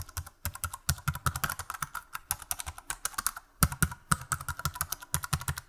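Fast typing on keys: a run of sharp clicks, several a second, with a brief pause a little past the middle.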